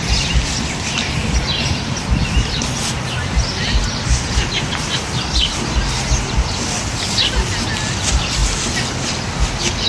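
Small birds chirping: many short, high notes falling in pitch, scattered irregularly, over a low rumble with frequent low thumps.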